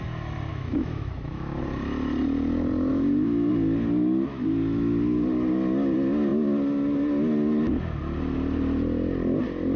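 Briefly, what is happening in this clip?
Dirt bike engine, heard from on board, running hard on a dirt trail. Its revs climb and fall back again and again as the throttle opens and closes, with a few brief drops in between.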